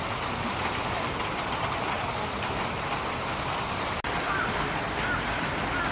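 Steady rain falling, an even hiss that cuts out for an instant about four seconds in.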